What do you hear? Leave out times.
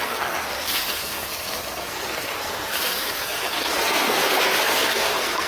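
Small sea waves washing and lapping against shoreline rocks, the wash swelling and fading several times.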